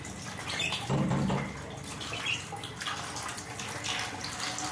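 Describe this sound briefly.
Water pouring steadily from above and splashing through a wire budgie cage, a continuous splashing hiss.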